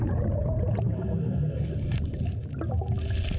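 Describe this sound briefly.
Scuba diver breathing through a regulator underwater.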